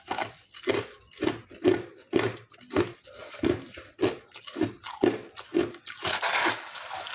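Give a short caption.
Crushed ice being chewed with the mouth close to the microphone.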